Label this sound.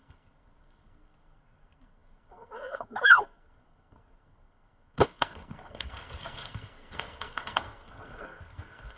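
bow shot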